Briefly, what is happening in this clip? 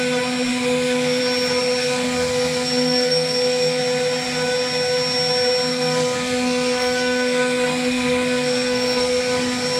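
CNC router spindle running with a steady whine while its bit carves a relief pattern into a wooden panel.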